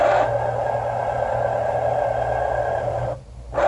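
Motorised magnetic carriage under the board of an Excalibur Phantom Force chess computer whirring as it drags the black queen across the board, from d8 to a5. It runs for about three seconds, stops for a moment, then starts again near the end.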